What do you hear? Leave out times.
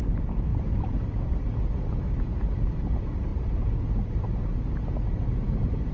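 Underwater ambience: a steady, deep rumble, dense and even, with faint scattered clicks.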